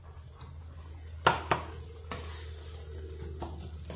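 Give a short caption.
Wooden spatula stirring and scraping a masala in a nonstick frying pan.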